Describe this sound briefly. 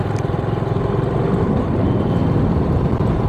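Motorcycle engine running steadily under way, with road and wind noise.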